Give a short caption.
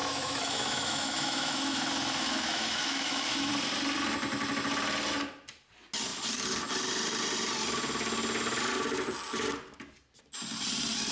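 Compact Milwaukee Fuel cordless impact driver hammering screws into the plywood side of a cabinet box, in three long runs with short pauses between them.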